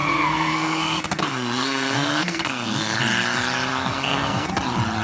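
Diesel pickup truck accelerating hard down a drag strip. The engine climbs in revs and drops sharply at each gear change, about one and a half, two and a half and four and a half seconds in, and each shift comes with a sharp crack.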